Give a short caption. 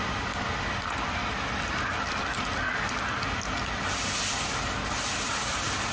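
Wooden spatula stirring thick tomato-cream gravy in a pot on a gas stove.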